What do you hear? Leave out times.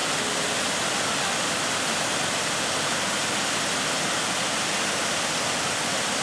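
Tahquamenon Upper Falls, a broad river waterfall, rushing steadily and loudly without a break.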